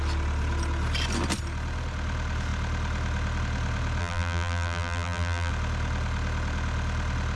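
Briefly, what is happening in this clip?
Cat 247 skid steer's diesel engine idling steadily.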